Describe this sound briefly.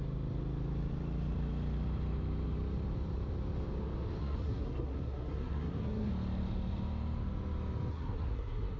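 Honda NC750X's parallel-twin engine running under way, its pitch repeatedly rising and dropping with throttle and gear changes, over a steady rush of wind noise.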